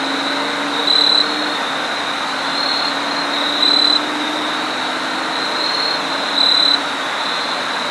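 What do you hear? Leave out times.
Insects trilling.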